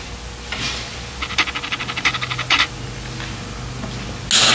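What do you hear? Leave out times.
Ratchet wrench clicking in short quick runs as the cylinder head bolts of a Polaris Sportsman 700 engine are tightened.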